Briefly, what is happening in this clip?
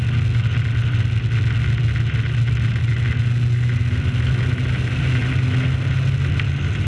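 Dirt-track race truck's engine running hard under racing load, picked up by the onboard camera along with wind and tyre noise. The engine note rises and falls in the first part.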